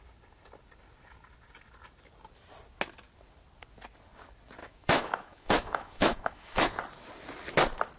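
Korsar firecrackers exploding: a quick run of about six sharp, loud bangs over some three seconds, starting about four and a half seconds in.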